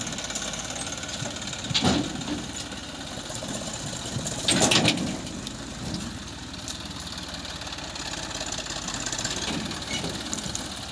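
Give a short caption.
Eicher 480 tractor's diesel engine running while its tipping trailer dumps a load of rock and soil, which slides out with a long rushing, rattling noise. Later come several sharp knocks over the engine running more quietly as the tractor moves off.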